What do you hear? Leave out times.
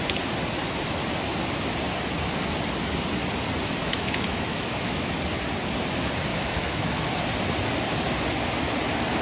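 Mountain stream rushing over rocks.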